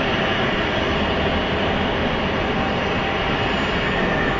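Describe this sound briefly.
Turbofan engines of Cessna Citation business jets taxiing at idle: a steady jet rumble with a whine.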